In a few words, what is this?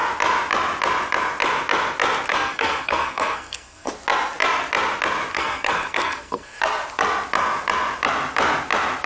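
carving mallet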